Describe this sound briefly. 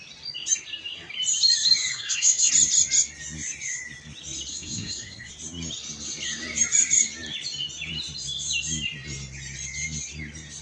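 Small songbirds chirping and trilling, with many short high calls in quick series and brief pauses between bouts. A faint low hum comes and goes underneath.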